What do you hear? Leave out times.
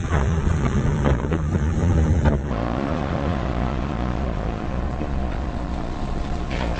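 Loaded grain semi truck driving down the road, heard from the cab: steady low engine and road rumble with wind noise.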